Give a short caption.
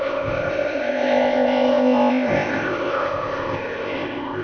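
The AGM-30 30 cc single-cylinder two-stroke gasoline engine of a Graupner Extra 300 RC plane, run through a Pefa four-chamber muffler on its break-in flight, buzzing at high throttle as the plane flies overhead.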